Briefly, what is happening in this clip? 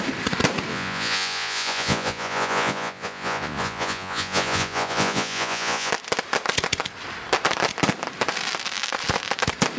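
Aerial fireworks display: a dense, unbroken run of sharp bangs and crackling from bursting shells, one report overlapping the next.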